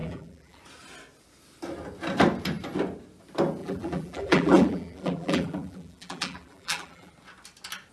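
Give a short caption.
Metal door latch being worked into a steel car door shell.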